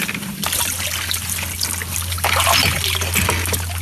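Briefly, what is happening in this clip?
Water rushing and splashing along the hull of a Hobie Getaway sailing catamaran under way, with scattered sharp knocks from gear and footsteps on deck.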